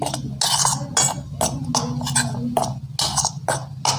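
A metal spoon scraping and clinking against a metal bowl as dry gram-flour mix is stirred, about two strokes a second, with a steady low hum underneath.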